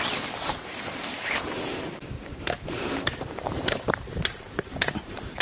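Fabric of a camping windscreen rustling as it is unfolded, then a hammer driving a tent peg into gravel: about six sharp strikes with a short metallic ring, a little over half a second apart.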